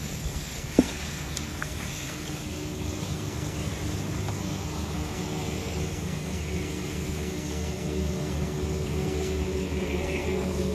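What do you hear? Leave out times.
A motor running steadily.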